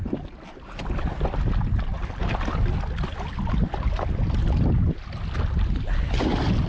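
Water splashing as hybrid striped bass on a rope stringer thrash in the shallows at a rocky bank, with wind rumbling on the microphone.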